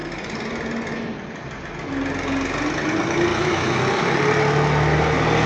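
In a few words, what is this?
motor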